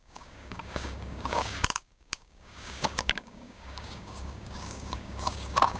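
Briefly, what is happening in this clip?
Small plastic novelty tape measure being handled: irregular clicks, taps and short scrapes of the plastic case and its parts.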